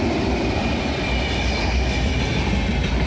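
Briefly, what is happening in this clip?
Indian Railways express train of red LHB coaches passing close by at speed without stopping.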